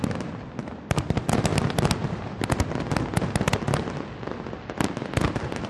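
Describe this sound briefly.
Large aerial fireworks display.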